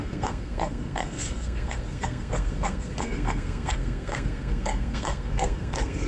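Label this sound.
marker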